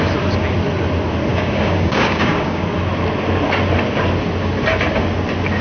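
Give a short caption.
High-reach demolition excavator working: its engine runs steadily while the shear attachment tears and crushes metal siding and steel framing, giving a series of metal clanks and crashes.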